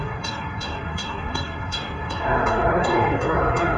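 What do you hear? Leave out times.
Grade crossing bell ringing steadily, with an approaching passenger train's multi-chime horn sounding the crossing signal: two long blasts, a short one.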